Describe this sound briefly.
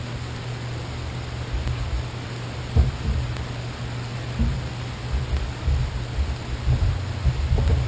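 Soft handling noise of gloved hands and pliers working small VRO fuel-pump parts on a towel-covered table: irregular low bumps with a few slightly harder knocks, over a steady low hum.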